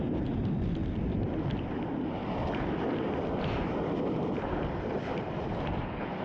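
Water rushing and spraying past a bodyboard as it rides a wave, with wind buffeting the board-mounted action camera's microphone: a steady rush with small splashes.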